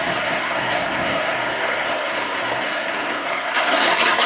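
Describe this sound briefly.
Coal forge fire burning with a steady rushing hiss.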